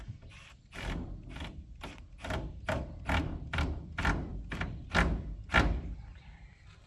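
Cordless drill/driver driving a screw through a screen-door hinge into the wooden frame, run in about a dozen short bursts about two a second, the last two the loudest.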